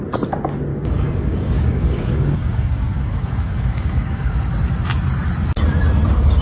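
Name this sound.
insect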